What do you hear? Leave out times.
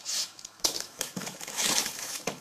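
Plastic shrink wrap being torn and crinkled off a trading card box.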